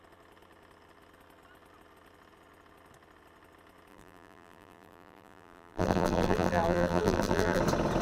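Low, even background hum for about six seconds, then a dirt bike engine idling loudly, cutting in suddenly.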